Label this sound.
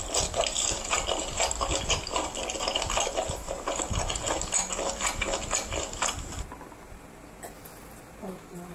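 eating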